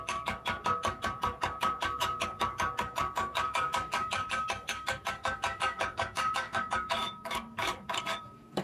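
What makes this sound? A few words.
chipping hammer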